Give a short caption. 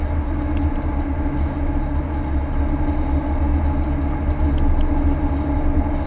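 Car cabin noise while cruising at highway speed: a steady low rumble of tyres and engine with a constant hum.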